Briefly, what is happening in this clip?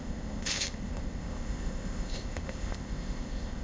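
Steady low hum of an idling vehicle engine.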